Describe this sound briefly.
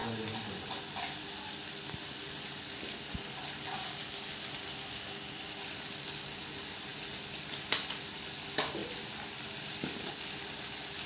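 Sliced onions frying in hot oil in an iron kadai over a gas flame: a steady sizzling hiss.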